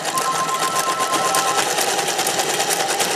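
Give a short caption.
Vintage electric sewing machine stitching at a steady speed.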